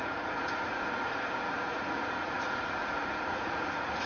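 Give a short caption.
Engine lathe running at low spindle speed, a steady hum and gear whine with several held tones, while a carbide threading insert cuts a 1.5 mm pitch thread.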